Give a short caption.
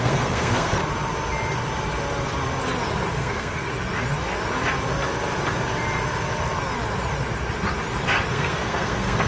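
Concrete 3D printer running, its gantry motors whining in pitches that rise and fall as the extruder nozzle moves along the curved wall, with a few sharp clicks.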